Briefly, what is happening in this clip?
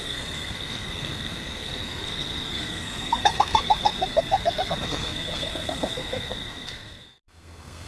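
Gray fox calling in play.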